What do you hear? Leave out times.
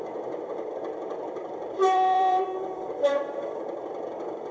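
Sound-fitted model Class 37 diesel locomotive: steady engine sound from its small speaker.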